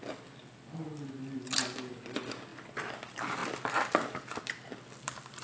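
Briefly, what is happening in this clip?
A person biting and chewing crunchy food close to the microphone, with scattered crunches.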